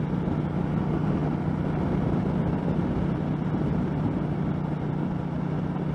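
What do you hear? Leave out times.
2013 Triumph America cruiser's 865cc parallel-twin engine running steadily at cruising speed, mixed with wind rush over a helmet-mounted microphone.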